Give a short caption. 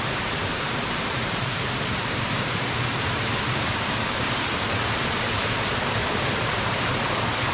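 Waterfalls pouring down terraced stone walls and splashing over rocks: a steady rushing of water that does not let up.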